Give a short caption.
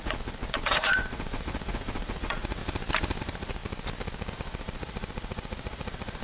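Steady low rumble on the microphone of a handheld camera outdoors.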